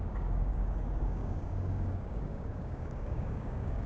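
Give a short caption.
City street traffic.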